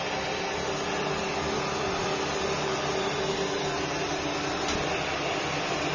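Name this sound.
hair dryer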